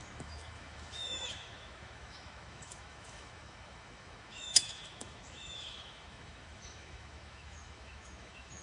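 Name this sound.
pruning shears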